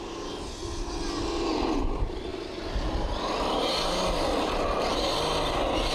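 Traxxas TRX-6 Mercedes-Benz 6x6 RC truck's electric motor and gearbox whining, the pitch rising and falling with the throttle and then holding steady near the end, over a low rumble.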